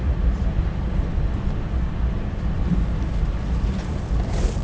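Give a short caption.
Steady low rumble of a SEPTA Regional Rail train running, heard from inside the car.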